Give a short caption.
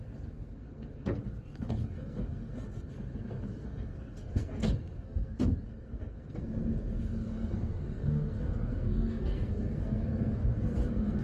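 Van engine and road noise heard from inside the cabin.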